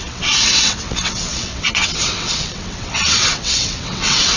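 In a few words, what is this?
pen writing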